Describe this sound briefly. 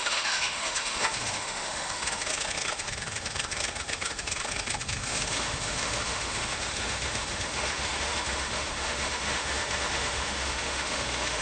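1968 Ford F-250's big-block V8 (a 352 or 360) being started for the first time after years sitting in a barn, running on a temporary fuel tank through its rebuilt carburetor.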